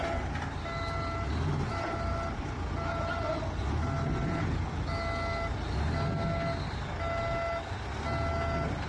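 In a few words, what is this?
forklift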